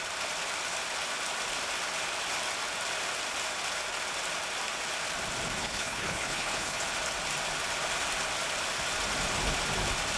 Sound effects > Natural elements and explosions
RAINMetl 32bF Heavy Rain on Metal Roof thunder and Drips
Heavy rain on a metal roof recorded from the outside. Roll of thunder and water dripping recorded with a Zoom H6